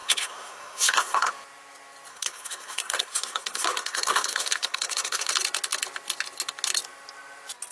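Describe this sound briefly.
Rapid clicking, scraping and light knocking of hand tools and small metal parts being handled during disassembly of a portable band saw.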